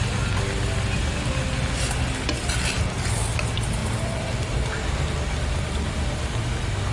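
Hakka noodles frying with a steady sizzle in a wok as a steel spoon stirs and tosses them. A few sharp clicks of the spoon against the pan come around two to three seconds in.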